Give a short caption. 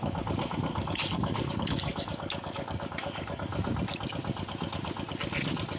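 Small engine running steadily with a fast, even beat: the water-pump engine draining the field.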